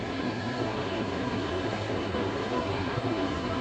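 Steady machinery hum and hiss with several faint steady tones.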